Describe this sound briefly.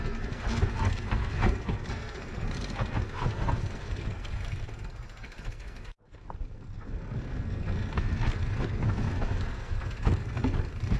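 Mountain bike being ridden over rough ground: a steady low rumble of wind and rolling noise, with frequent clicks and rattles from the bike.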